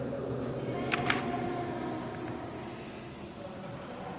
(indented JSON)
{
  "title": "Pumping Plant Danube Island",
  "date": "2011-12-08 14:45:00",
  "description": "descending spiral stairs and singing in pump room of sewage pumping plant on Donauinsel (Danube Island) adjacent to the 2006 quantum teleportation experiment site.",
  "latitude": "48.19",
  "longitude": "16.46",
  "altitude": "160",
  "timezone": "Europe/Vienna"
}